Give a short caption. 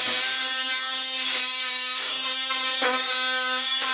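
Cordless oscillating multi-tool buzzing loudly and steadily at one pitch as its blade cuts old wax comb away along the side of a wooden hive frame.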